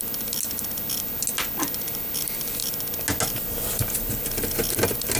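A Phillips screwdriver undoing the screws of the rubber feet on the sheet-metal base of a rotator controller: scattered small metal clicks and clinks, about eight in all at irregular intervals.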